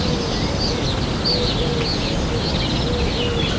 Frigiliana, Málaga, Spanien - Easter Sunday morning in small village in Analucia
TASCAM DR-100mkII with integrated Mics